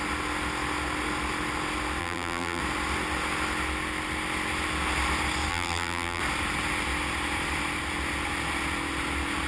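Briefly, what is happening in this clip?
Motorcycle engine running steadily at cruising speed, with a continuous rush of wind and road noise.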